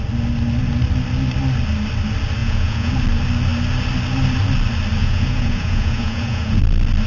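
Toyota Starlet rally car's engine running hard at speed over a gravel track, its note holding fairly steady with small rises and dips, under a steady hiss of tyre and wind noise.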